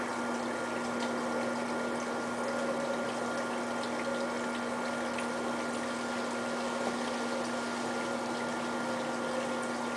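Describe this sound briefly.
A steady hum at a fixed pitch over a constant hiss.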